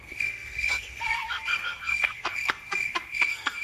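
A short burst of noise at the very start, then a background animal chorus: a steady high-pitched pulsing call with scattered short clicks and chirps.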